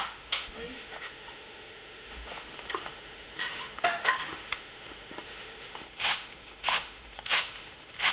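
Kitchen knife knocking on a plastic cutting board while chopping vegetables and herbs: scattered light taps, then a steady run of five chops about two-thirds of a second apart near the end.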